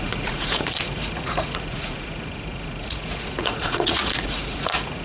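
Die-cut cardstock being handled: faint paper rustles and scattered small clicks, one about a second in and several more close together in the second half.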